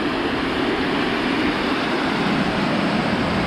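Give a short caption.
River water pouring over a stone weir.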